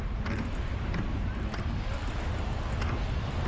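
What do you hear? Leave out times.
Wind buffeting the microphone of a cyclist riding along the beach.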